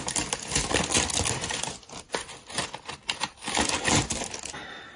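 Plastic snack packaging crinkling and rustling as it is handled, with quick light clicks; it fades out near the end.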